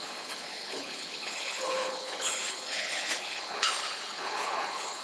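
Bent steel exhaust-hanger rods being handled: a few sharp metallic clinks and knocks as they are lifted out of an aluminium checking fixture and set down on a steel table, over a steady background hiss.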